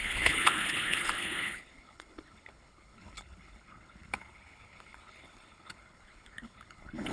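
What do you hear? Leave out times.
A scuba diver breathing through a regulator underwater. Gurgling surges of exhaled bubbles alternate with hissing inhalations that carry a faint steady whistle, over several breaths.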